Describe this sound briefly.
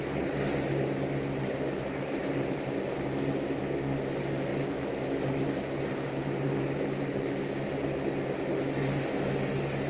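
Saab 340 turboprop's General Electric CT7 engines running on the ground during an engine test: a steady propeller drone with a thin high whine above it, holding even throughout.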